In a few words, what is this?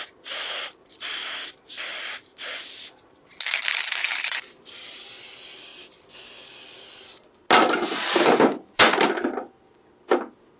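spray can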